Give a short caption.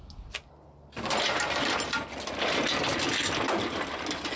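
Heavy metal handling as a pulled engine is moved on a shop engine hoist and pushed into a pickup bed.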